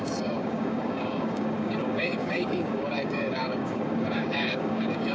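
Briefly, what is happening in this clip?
A man talking inside a moving car's cabin, over a steady engine and road drone.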